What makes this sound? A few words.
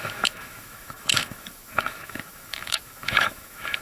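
camera handling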